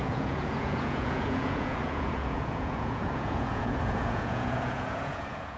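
Road traffic: cars driving along the street, a steady rumble, fading out near the end.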